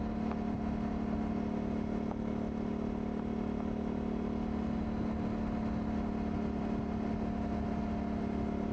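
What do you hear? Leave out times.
Honda Africa Twin 1100's parallel-twin engine running steadily at motorway cruising speed, heard from the rider's position.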